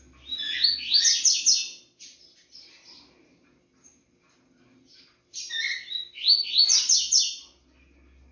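Male double-collared seedeater (coleirinho) singing: two phrases of quick, repeated high notes, each about two seconds long. The first comes about half a second in, the second a little past halfway.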